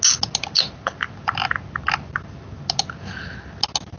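Computer mouse clicking: a run of quick, irregular clicks, bunched in the first second and again near the end.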